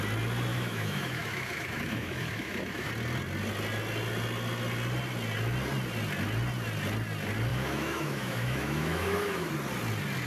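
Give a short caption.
Mitsubishi 4D56T four-cylinder turbo-diesel idling and revved by hand several times, its pitch rising and falling with each blip.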